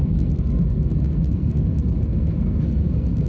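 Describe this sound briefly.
Steady low drone of a jet airliner's engines and airflow, heard inside the passenger cabin during the climb after takeoff. Light clicks come and go.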